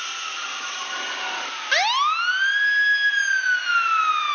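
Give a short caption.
Fire engine siren wailing.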